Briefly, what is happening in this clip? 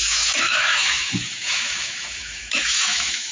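Marinated pork pieces sizzling in a stainless steel frying pan as they are stirred.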